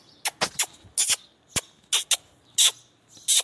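Person making quick kissing and clicking sounds with the lips to call a dog: about a dozen short, sharp squeaks at an uneven pace, a few slightly longer than the rest.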